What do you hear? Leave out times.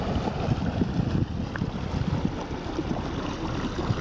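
Wooden motor taxi boat's engine running as it passes close by, with water rushing at the hull and wind buffeting the microphone.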